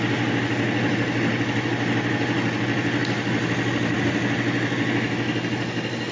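A steady low mechanical hum, like a motor running, holding one pitch throughout, with a faint click about three seconds in.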